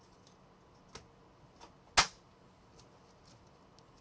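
Trading cards handled over a table: a few sharp taps and clicks, the loudest about two seconds in, as cards are set down or knocked against the tabletop.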